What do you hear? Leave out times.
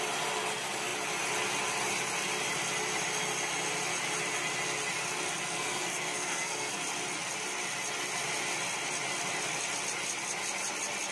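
CNC wood lathe cutting a spinning wooden spindle: a steady machine whine mixed with the hiss of the cutter shaving wood.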